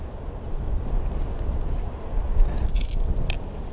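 Wind buffeting the microphone: a rough low rumble, with a couple of faint clicks about three seconds in.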